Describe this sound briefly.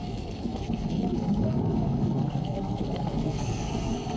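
A scuba diver's regulator breathing underwater.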